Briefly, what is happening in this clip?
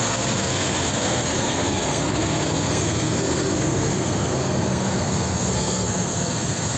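Caterpillar 324D hydraulic excavator's six-cylinder diesel running steadily through a dig-and-load cycle.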